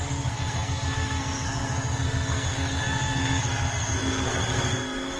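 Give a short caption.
Electric motors and propellers of an E-flite Convergence VTOL RC plane in flight.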